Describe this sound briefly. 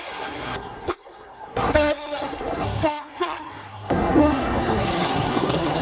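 Multi-tone train horns sounded over and over in quick short blasts that step between high and low notes, one dropping in pitch as a train passes.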